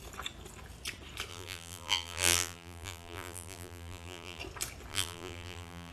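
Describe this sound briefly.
Close-up eating sounds: chewing and mouth smacks mixed with chopsticks clicking and scraping against the bowl, in irregular sharp clicks with a few louder ones scattered through.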